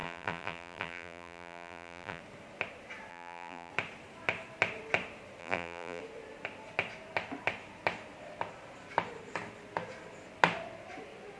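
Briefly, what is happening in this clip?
Chalk clicking and tapping against a blackboard while a word is written: an irregular series of short, sharp ticks, some coming in quick clusters.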